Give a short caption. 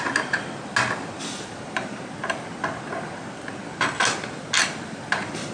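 Small, sharp metal clicks and ticks of steel tweezers working the sidebar and its spring out of an ASSA Twin V-10 lock plug.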